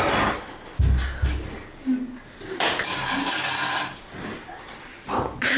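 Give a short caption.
Kitchen props clattering: a metal saucepan and spoons knocking against bowls and a tabletop.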